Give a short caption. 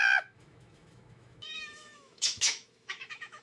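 Cats meowing and yowling.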